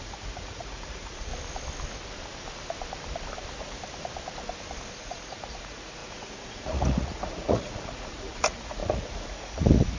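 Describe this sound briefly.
Low rumble of wind on the microphone over calm river water.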